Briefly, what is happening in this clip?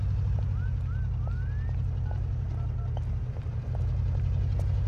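A pickup truck's engine runs with a steady low rumble.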